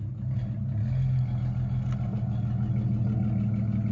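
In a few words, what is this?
car engine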